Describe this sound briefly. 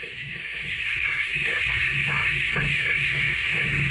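Noodles and fried vegetables sizzling in a hot metal wok, a steady hiss.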